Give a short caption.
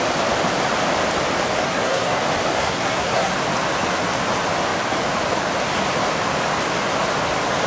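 Steady rush of shallow river water.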